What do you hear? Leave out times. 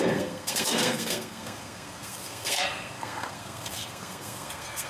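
A flat sheet-steel replacement floor pan being lifted out of a VW Beetle's floor.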